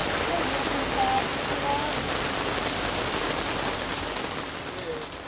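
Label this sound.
rain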